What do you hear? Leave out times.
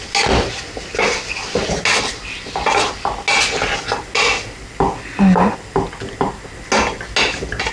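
A spatula scraping and knocking against the inside of a stainless steel cocotte as lamb pieces are stirred and turned in oil and spices. The strokes come irregularly.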